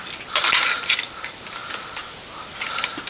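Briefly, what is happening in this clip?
Handling noise of a ceramic flat iron being clamped and slid along a section of hair: scattered light clicks and rustling.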